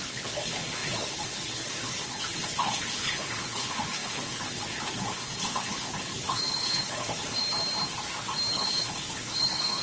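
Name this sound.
water tap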